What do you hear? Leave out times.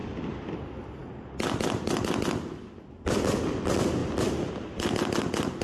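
A 100-shot Midnight Caller consumer firework cake firing.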